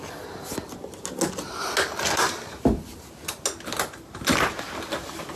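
Scattered clicks and knocks, about half a dozen spread unevenly: handling noise from a phone being carried and shifted in the hand.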